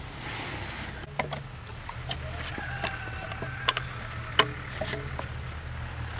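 Light handling sounds at a cooking table: a few scattered sharp clicks and taps over a steady low rumble, with a faint thin whistle-like tone partway through.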